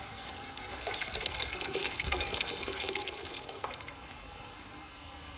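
Water poured from a glass jug into a metal pot of rice and broth, splashing into the liquid; the pour grows louder toward the middle and stops about four seconds in.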